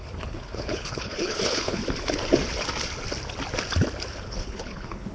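A hooked fish splashing and thrashing at the water's surface beside a small inflatable boat, loudest in the first half. Over it come rustling and small knocks, with one dull thump about four seconds in.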